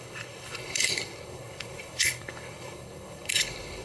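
Stanley FatMax retractable utility knife having its blade changed: three short metallic clicks as the blade carrier is slid and a new blade is seated. The sharpest click comes a little past halfway.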